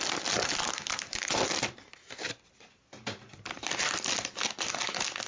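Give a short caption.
Clear plastic packaging bag crinkling as it is handled and opened and the toy set's card is pulled out.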